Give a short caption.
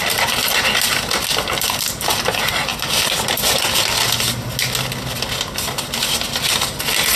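A sheet of brown origami paper being folded and creased by hand: irregular crisp crackles and rustles, with a few sharper snaps of stiff paper.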